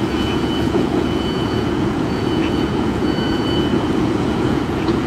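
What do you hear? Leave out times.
Class 150 diesel multiple unit standing at the platform with its underfloor diesel engines idling, a steady low rumble mixed with wind buffeting the microphone.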